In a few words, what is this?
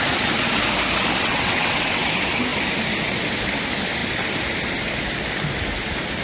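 stream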